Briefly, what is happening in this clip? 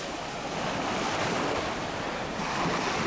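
Small sea waves breaking and washing up a sandy beach.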